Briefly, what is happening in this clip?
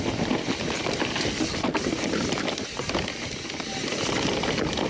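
Mountain bike riding fast down a dirt forest trail: continuous tyre and rushing-air noise, with frequent knocks and rattles as the bike runs over roots and bumps.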